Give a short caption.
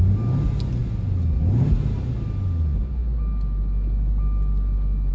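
2002 Jaguar XKR's supercharged V8 idling steadily, revved and let fall back several times.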